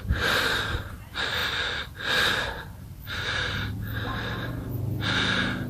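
Heavy breathing close to the microphone: a quick run of breaths, about one a second. A faint low hum comes in about halfway through.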